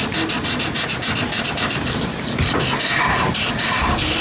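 Felt-tip marker scribbling on paper in quick, repeated back-and-forth strokes as an area is coloured in, faint.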